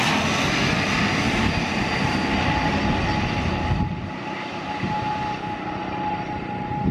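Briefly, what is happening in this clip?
ATR 72 twin-turboprop airliner on approach passing close by.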